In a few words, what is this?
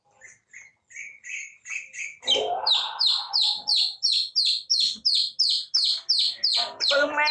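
chick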